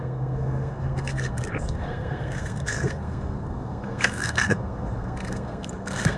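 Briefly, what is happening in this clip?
Fillet knife slicing through a sheepshead and raking along its backbone and rib bones: a series of short, faint scratchy scrapes.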